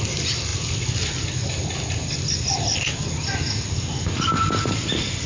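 Outdoor ambience with a steady high insect drone. A few short animal calls come in about halfway through and again near the end.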